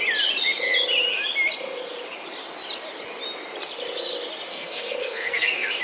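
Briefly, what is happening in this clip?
A steady, high, fast-pulsing insect trill like a cricket chorus, with many bird chirps and calls over it that come in clusters.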